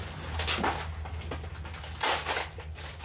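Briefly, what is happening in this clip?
Kitchen cooking sounds: four or five short clattering, scraping knocks of utensils, over a steady low hum.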